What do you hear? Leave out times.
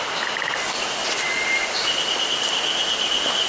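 Natural ambience.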